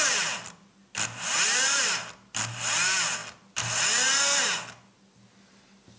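Shimano Dendou-maru Beast Master 9000 electric fishing reel winding line in its programmed jigging pattern: four short motor runs of about a second each, each spinning up and then back down in pitch. The motor stops about five seconds in.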